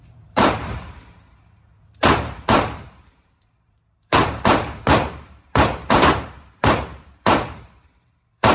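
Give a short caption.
Canik TTI Combat 9mm pistol firing about twenty shots, in quick strings of two to five with short pauses between. Each shot rings briefly off the walls of the indoor range.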